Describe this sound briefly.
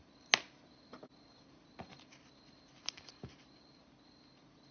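Metal pliers being worked by hand: a few sharp clicks and snaps.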